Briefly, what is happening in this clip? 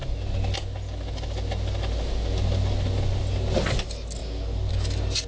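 A steady low machine hum, with light clicks and rustling as control cables and wires are handled and pushed into an outboard's cowling.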